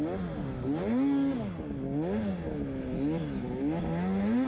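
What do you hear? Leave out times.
Snowmobile's two-stroke engine revving up and down over and over as the rider works the throttle through deep powder snow.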